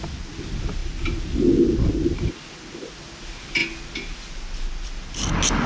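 A low rumble that cuts off abruptly about two and a half seconds in, then a small wire brush starting to scrub a black, carbon-fouled spark plug from a Honda Gorilla's engine with short scratchy strokes, heaviest near the end.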